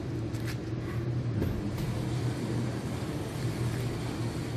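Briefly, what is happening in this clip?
Two cats eating dry kibble from a metal bowl, with a few short crunches, over a steady low hum.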